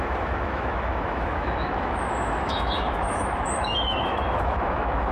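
A few short, high bird chirps near the middle, over a steady outdoor background noise with a low rumble.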